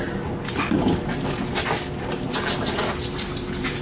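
Seasoning shaker shaken over a rack of ribs in quick strokes, rub rattling out with a rapid crisp patter. One loud thump about a second in.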